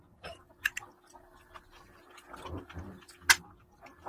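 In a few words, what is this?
clicks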